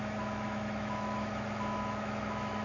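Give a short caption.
Nagano Kogyo NUZ090D articulating boom lift running steadily while its boom folds down, with a continuous machine hum and an evenly repeating warning beep.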